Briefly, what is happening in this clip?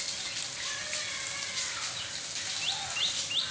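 Birds calling against a steady outdoor background hiss.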